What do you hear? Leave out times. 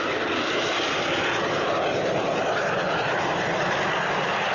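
A loud, steady mechanical drone with no beat, its pitch slowly wandering and falling in places.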